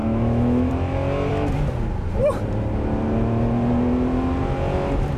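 Ferrari 599's naturally aspirated V12, running on MoTeC standalone ECUs, pulling under way, heard from inside the cabin. The engine note climbs steadily, drops back about two seconds in, climbs again, and falls back near the end.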